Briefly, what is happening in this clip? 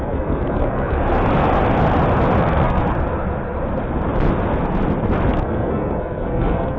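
Wind buffeting the microphone of a moving action camera.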